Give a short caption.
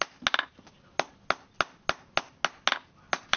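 Hand hammer striking a red-hot steel hook tine on a small post anvil, forging one prong of a six-pronged fishing hook.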